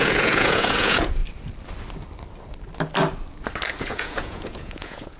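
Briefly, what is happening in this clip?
Packing tape torn from the top of a cardboard box.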